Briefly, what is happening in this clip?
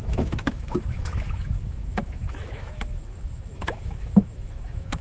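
A small wooden boat being poled through shallow marsh water: water swishing, with scattered knocks of the bamboo pole and wood.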